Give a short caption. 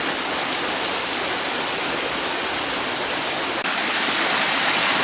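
Waterfall and stream rushing in a steady, even roar of falling water.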